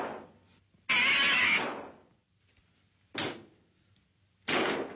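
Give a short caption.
A cat meowing over and over, about a dozen separate cries. The first several are long and clearly pitched; the later ones are shorter and raspier.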